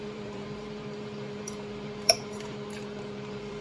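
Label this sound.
fork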